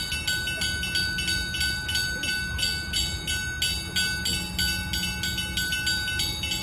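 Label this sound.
warning bell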